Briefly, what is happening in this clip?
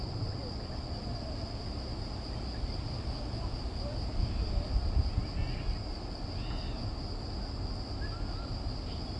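Steady high-pitched insect chorus, with scattered short chirps above it and a low rumble underneath.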